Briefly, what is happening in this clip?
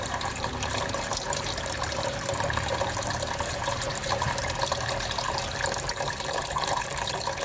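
Small tabletop waterfall fountain running: thin streams of water pouring from pot to pot, a steady trickling and splashing.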